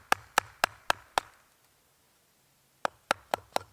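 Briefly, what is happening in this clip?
Small axe hewing a split log on a stump.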